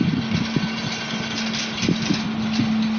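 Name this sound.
wind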